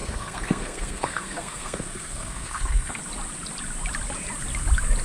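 Shallow creek water trickling over a pebble bed, with scattered small clicks and splashes.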